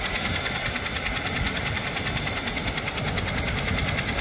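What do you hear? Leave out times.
Military helicopter running steadily with its main rotor turning: a continuous turbine-and-rotor noise with a fast, even pulse.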